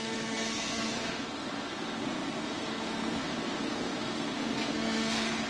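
Roundo R-21-S hydraulic section bending machine running, rolling a square steel bar through its three rolls into a ring, with a steady mechanical hum. A few brief high scraping sounds come in the last two seconds.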